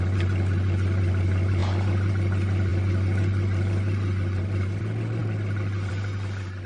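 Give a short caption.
Bugatti Chiron's quad-turbocharged W16 engine running steadily with a deep, even drone.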